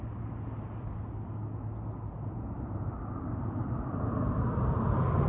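EP20 electric passenger locomotive approaching along the line, heard as a low rumble that grows steadily louder and brighter from about three and a half seconds in.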